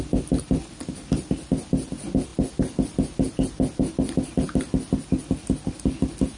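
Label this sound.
colour pencil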